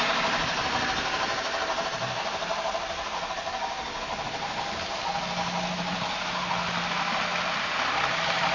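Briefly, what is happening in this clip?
Märklin model steam locomotive (BR 01) running along the layout track.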